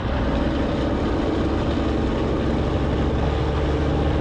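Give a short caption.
A semi truck's diesel engine pulling through the gears. Its pitch climbs in each gear and drops at each of several upshifts, and the later gears are held longer.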